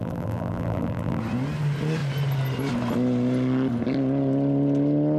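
Rally car engine on a gravel stage. Its revs drop sharply as it goes into the corner, then blip and waver through the slide, and climb steadily as it pulls away, over the hiss of tyres on loose gravel.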